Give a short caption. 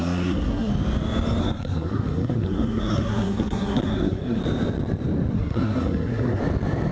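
2012 Triumph Daytona 675's three-cylinder engine pulling the motorcycle along at street speed.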